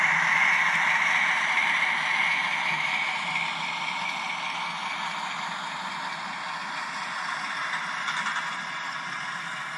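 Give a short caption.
Sound decoder of an N-scale model DB V162 (class 217) diesel locomotive playing diesel engine sound through its small speaker, mixed with the whirr and rolling clatter of the double-headed model locomotives and container wagons on the track.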